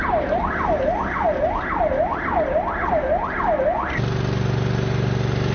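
Rescue van's siren heard from inside the cab, rising and falling about twice a second. A little over three and a half seconds in it cuts abruptly to a small engine running steadily, the motor of the portable fire pump.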